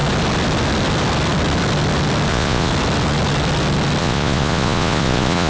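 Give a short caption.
De Havilland Tiger Moth's Gipsy Major four-cylinder engine and propeller running steadily in flight, under a heavy rush of wind in the open cockpit.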